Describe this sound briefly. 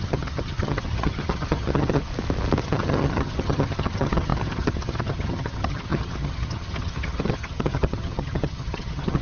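Heavy rain falling and drumming on an umbrella overhead: a dense, steady hiss thick with countless close drop impacts.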